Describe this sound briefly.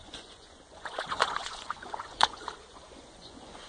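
A hooked fish splashing at the surface as it is reeled in on ultralight tackle and landed.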